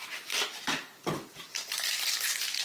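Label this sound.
foil wrapper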